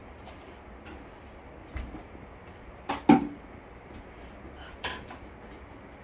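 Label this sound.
knocks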